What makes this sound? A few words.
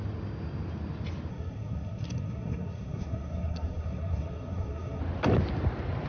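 car door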